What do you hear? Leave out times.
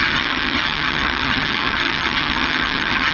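600 XRS snowmobile running at speed along a trail, a steady engine drone with the note rising and falling a little with the throttle.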